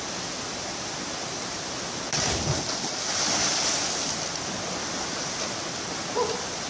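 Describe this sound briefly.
A person plunging into a deep river pool from a high rock.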